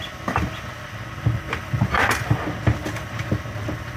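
Newly hatched ducklings stirring inside a dome incubator: a scatter of faint short taps and squeaks, the strongest about two seconds in.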